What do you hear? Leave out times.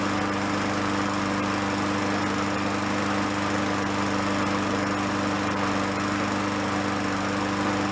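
Craftsman walk-behind lawn mower's single-cylinder engine running steadily at constant speed. Its crankcase is overfilled with oil by about three-quarters of an inch, which the owner suspects is making it smoke.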